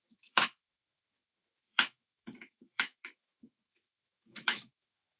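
A run of sharp clicks and light knocks, about seven and unevenly spaced, the loudest about half a second in: drawing markers or crayons being picked up and set down on a tabletop.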